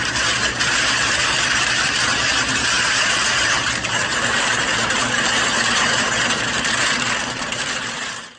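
The many small servo motors and wooden tiles of a kinetic wooden-tile mirror, tilting together to form the image of the person in front of it: a dense, steady whirring clatter that dies away near the end.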